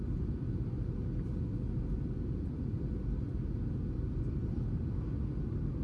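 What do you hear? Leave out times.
Airbus A320-200 cabin noise heard from a window seat over the wing during the descent: a steady, loud low rumble of engines and airflow.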